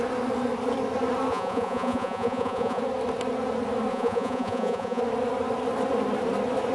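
Many honeybees buzzing, a steady unbroken hum of wings.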